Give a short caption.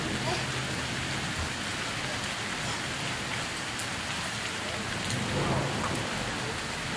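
Rain falling steadily during a thunderstorm.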